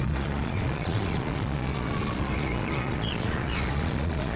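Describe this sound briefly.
Outdoor garden ambience.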